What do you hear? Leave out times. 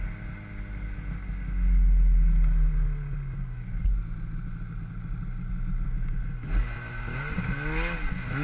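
Arctic Cat 8000 XF snowmobile's two-stroke twin engine winding down.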